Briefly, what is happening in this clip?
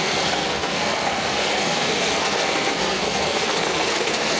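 Metre-gauge Harzer Schmalspurbahn steam train running, heard from an open carriage window: steady rolling noise of the wheels on the rails.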